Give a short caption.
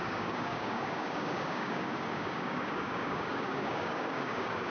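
Steady freeway traffic noise: a continuous, even rush of cars and trucks passing at speed.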